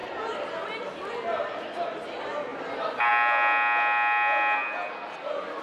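Gym scoreboard horn sounding one steady blast of about a second and a half, about three seconds in, signalling the end of a timeout, over crowd chatter in the gym.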